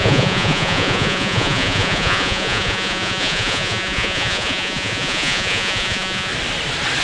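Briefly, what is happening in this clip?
Roar of an Atlas V rocket's RD-180 first-stage engine as the rocket climbs away after liftoff. The noise is loud and even.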